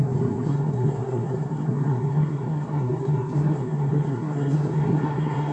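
Steady low rumble of a car driving: even road and engine noise as heard from inside the moving car.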